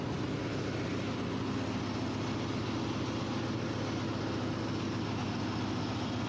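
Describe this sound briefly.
Ship's engine-room machinery running with a loud, steady drone and hum.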